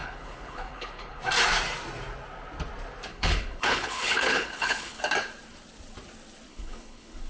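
Kitchen clatter of a metal oven tray loaded with glass food containers: a sharp knock about a second in, then a run of knocks and clinks between about three and five seconds in as the tray and glass dishes are handled and set down.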